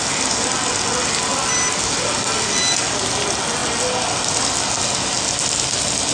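Sheepshead fillets frying in melted butter in a frying pan: a steady sizzling hiss with a few small pops.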